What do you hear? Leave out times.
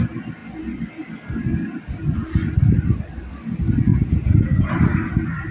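Cotton fabric being folded and creased by hand against a cloth-covered table.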